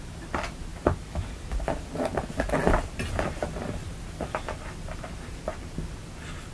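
Two kittens scuffling over a string toy on a carpeted floor: scattered light knocks, pats and scrabbling, busiest about two and a half seconds in.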